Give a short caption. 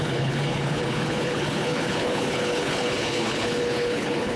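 Virgin Trains passenger train rolling slowly past along the platform: a steady hum over the rumble of wheels on rail.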